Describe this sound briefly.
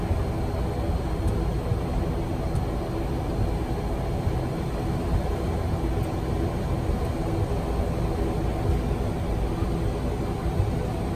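Cockpit noise of an ATR 72-600 turboprop rolling out on the runway after landing: a steady rumble from its Pratt & Whitney PW127 engines and propellers.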